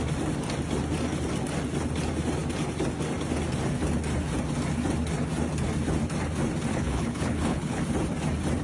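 Continuous match-making machine running: a steady low mechanical hum under dense, rapid clattering as finished matchsticks drop out of the machine's slats onto the conveyor.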